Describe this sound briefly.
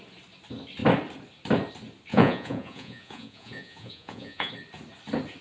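Stone pestle pounding in a heavy stone mortar, smashing garlic, chilies, galangal and palm sugar into a moist paste. Irregular dull thuds.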